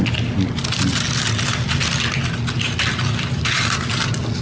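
Potato chips crackling as they are handled and crunched: a run of irregular crisp crackles, over a steady low hum.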